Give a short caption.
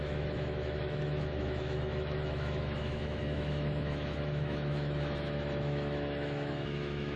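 Boat engine running steadily at constant speed, with the rush of wind and water underneath.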